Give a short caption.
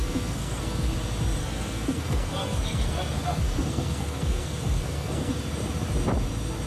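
Fishing boat's engine running steadily at sea.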